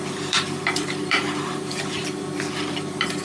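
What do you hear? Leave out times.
Wooden spoon stirring chunks of tinda (apple gourd) and chicken in a metal wok, with irregular scrapes and knocks against the pan. A faint steady hum runs underneath.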